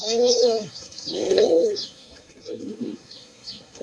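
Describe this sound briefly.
Domestic fancy pigeons cooing in their coop.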